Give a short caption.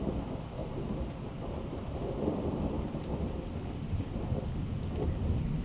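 Thunder rumbling low and long, swelling and fading several times, over steady rain.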